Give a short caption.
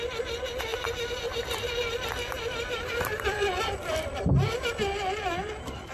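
Electric motor and gear whine of an RC4WD Gelande II 1:10 scale RC crawler, rising and falling in pitch with the throttle as it drives.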